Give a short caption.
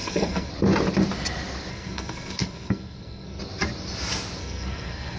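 Scattered clicks and knocks from hands handling the reels and wiring inside an opened 1984 Merkur slot machine.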